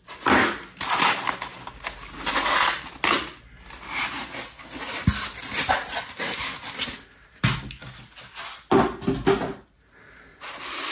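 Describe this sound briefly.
Close-up handling of a polystyrene foam packing box and a plastic-wrapped figure: foam rubbing and scraping as the box is opened, a plastic bag crinkling, and sharp knocks on the tabletop. The sounds come in irregular bursts with short pauses between them.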